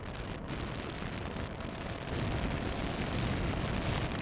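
Road and wind noise of the Ford F-150 Lightning electric pickup towing a tandem-axle enclosed trailer at speed: a steady rush that grows louder a little over two seconds in.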